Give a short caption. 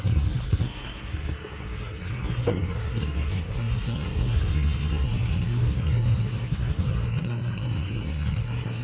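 Food frying in a pan as chopped tomatoes are tipped in and stirred with a silicone spatula, over a steady low rumble.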